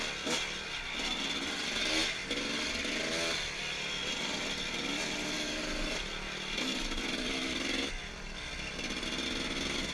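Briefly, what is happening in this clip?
Dirt bike engine revving up and down as it is ridden.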